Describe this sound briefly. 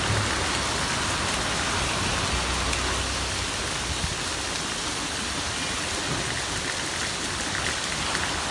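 Steady rain falling on wet paving and the street, an even hiss that holds without a break.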